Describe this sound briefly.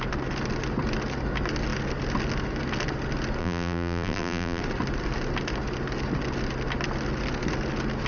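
Car cabin noise in heavy rain: steady road and tyre noise on a wet motorway with a constant crackle of raindrops and spray hitting the windscreen while the wipers run.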